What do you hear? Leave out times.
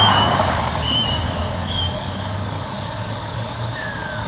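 Short, high bird chirps repeating over a steady low rumble of distant road traffic.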